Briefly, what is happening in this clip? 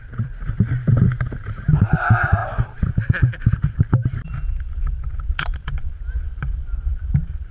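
Handling noise from a body-worn action camera while its wearer runs.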